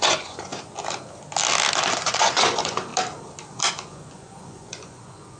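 Clear plastic blister pack crinkling and clicking as it is handled and flexed, with a denser stretch of crackling about one and a half seconds in and a single sharp click about three and a half seconds in.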